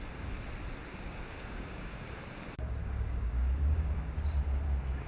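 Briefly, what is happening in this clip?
Outdoor ambience: a steady faint hiss.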